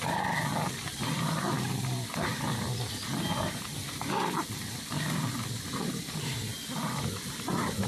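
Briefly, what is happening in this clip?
St. Bernard puppies growling in repeated short bouts while playing tug of war over a plush toy.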